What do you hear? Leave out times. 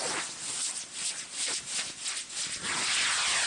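Giant homemade helicopter-style firework igniting.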